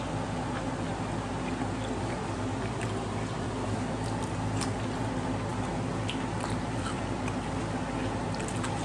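A person eating, with a few faint bites and clicks over a steady background hum.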